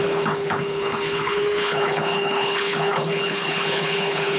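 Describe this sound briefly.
Small shop vacuum running steadily, sucking dust out of a power-vent gas water heater: a rush of air over a steady motor hum.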